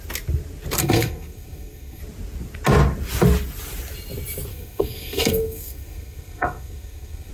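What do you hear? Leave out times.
Hands opening a mini fridge and handling aluminium drink bottles inside it: a series of about seven short knocks and thunks.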